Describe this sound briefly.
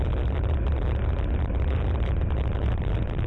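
Ford Mustang GT's V8 engine running steadily as the car moves down the track, heard from inside the cabin as a low drone mixed with road and wind noise.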